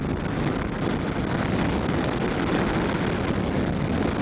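Wind rushing over the microphone of a motorcycle riding at road speed, with the 2009 Honda CBF 1000's inline-four engine running underneath.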